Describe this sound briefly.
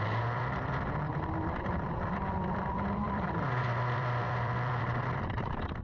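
Junk race car's engine accelerating and easing off again and again under racing.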